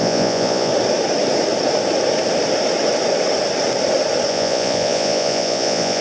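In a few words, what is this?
ocean waves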